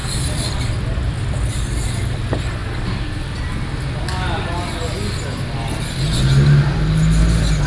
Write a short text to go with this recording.
Outside the market, Bird call, Small village, traffic sound, Chicken cry, Binaural recordings, Sony PCM D100+ Soundman OKM II